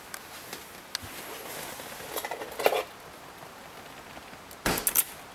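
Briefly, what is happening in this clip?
Door and window mechanism of an Alfa Romeo Spider (916) being worked.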